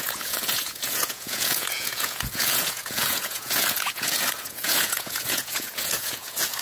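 Flowering plants being stomped and trampled underfoot: a fast, irregular run of crunches and rustles as stems and leaves are crushed.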